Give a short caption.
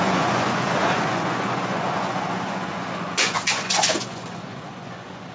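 A hand-forged sword striking and slicing through a plastic water bottle.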